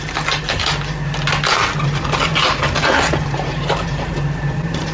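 Kitchen knife cutting leaves free at the stem of a white cabbage head, the crisp leaves crackling and snapping as they are pulled away, with a few sharper cracks.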